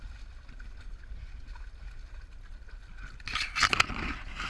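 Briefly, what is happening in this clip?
Shallow stream running while a hooked brown trout splashes and thrashes at the surface on a tight line.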